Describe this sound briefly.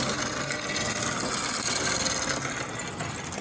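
Steady mechanical clatter of a small machine running, with fine rapid clicking throughout.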